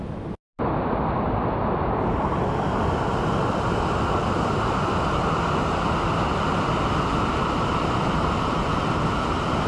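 Steady rush of a waterfall pouring over rocks into a pool. It breaks off for an instant just under a second in and comes back louder.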